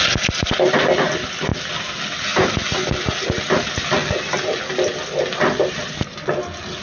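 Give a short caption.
Bay leaves and whole spices crackling in hot oil in an aluminium pot.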